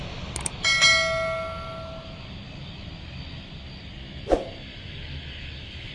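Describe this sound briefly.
Boeing 777 airliner's engine noise dying away after landing.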